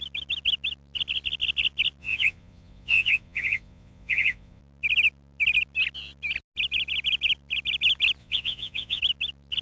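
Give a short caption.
Ducklings peeping: rapid runs of high-pitched peeps with single falling peeps between them, going on without a break.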